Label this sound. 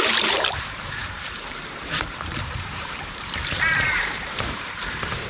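fish splashing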